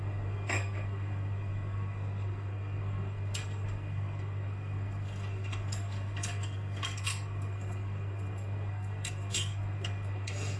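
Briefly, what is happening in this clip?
Scattered clinks and light knocks of dishes and a spoon being handled on a kitchen counter.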